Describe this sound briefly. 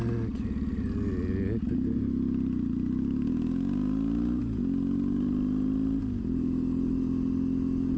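Triumph Thruxton's parallel-twin engine running steadily under way. Its pitch drops and climbs again a few times as it changes gear.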